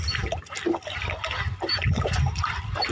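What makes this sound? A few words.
water lapping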